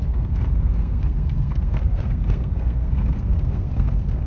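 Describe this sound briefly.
Car driving on a gravel road, heard from inside the cabin: a steady low rumble of engine and tyres, with scattered small clicks and rattles.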